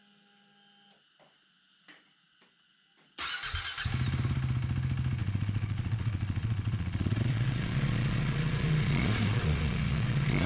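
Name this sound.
motorcycle exhaust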